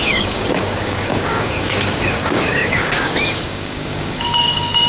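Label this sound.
footsteps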